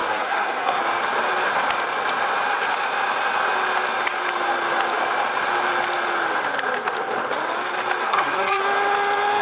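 Car engine and road noise heard from inside the cabin while driving. The engine note holds steady, drops about six and a half seconds in and climbs again near the end, with scattered small clicks and rattles.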